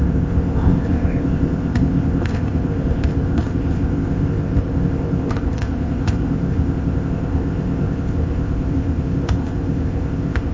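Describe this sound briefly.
Steady airliner cabin noise: a continuous low rumble of engines and airflow.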